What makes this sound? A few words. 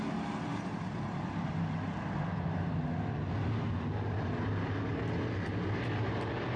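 race cars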